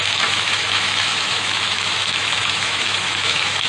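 Lamb shoulder frying in oil in a grill pan: a steady sizzle with scattered crackling pops, one sharper pop near the end.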